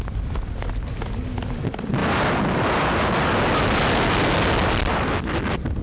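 Rumble and rattle of a wheeled dryland sled-dog cart running fast on a forest road. About one and a half seconds in, loud wind noise on the microphone sets in and holds until near the end.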